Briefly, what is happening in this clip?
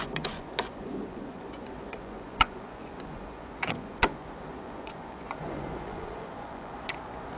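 Irregular clicks and clacks of metal parts on an 1890 Singer Model 12K hand-crank sewing machine being handled by fingers.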